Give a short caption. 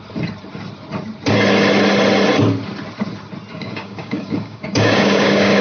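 Candy front-loading washing machine in its wash cycle.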